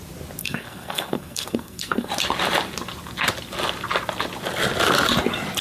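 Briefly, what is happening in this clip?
Close-up mouth sounds of a person sipping and swallowing a juice drink: faint scattered wet clicks and gulps.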